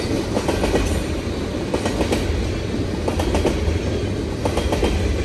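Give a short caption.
Freight cars of a Canadian Pacific train rolling steadily past at close range, with the steel wheels rumbling and clattering on the rails.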